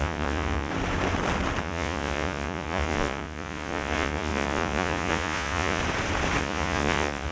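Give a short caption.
Off-road engine running hard at speed, almost buried under heavy wind rush on the microphone.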